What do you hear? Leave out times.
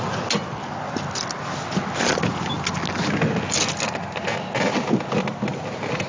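Keys jangling and handling clicks.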